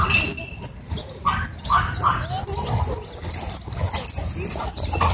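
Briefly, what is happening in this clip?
A Weimaraner and other dogs play-wrestling at close range: short dog vocalisations such as whines and growl-like noises, mixed with scuffling and many short knocks.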